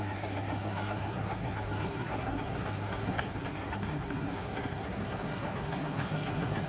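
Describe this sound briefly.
Komatsu D85EX crawler dozer's diesel engine running under load at a steady pitch as the blade pushes and levels soil, growing gradually louder as the machine comes closer.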